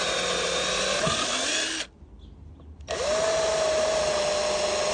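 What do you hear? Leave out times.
Hand-held electric drill boring into the deck through the bolt holes of a metal flange.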